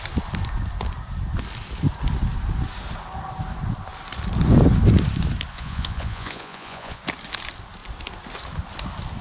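A German shorthaired pointer breathing hard, heard very close through a camera strapped to its back, with a heavier surge of breath about four and a half seconds in. Grass brushes against the rig, with scattered small clicks.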